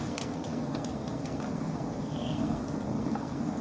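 Steady low hum of a giant honey bee (Apis dorsata) colony massed on its open comb, under a faint hiss with a few small ticks.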